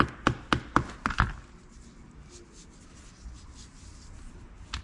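A quick run of about seven sharp taps and clicks, then faint handling noise and two more clicks near the end: a scraper and gloved hands working a felt furnace filter clogged with waste-oil sludge.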